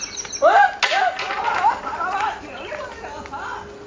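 People yelling and crying out with no clear words, loudest about a second in, where a single sharp crack cuts in.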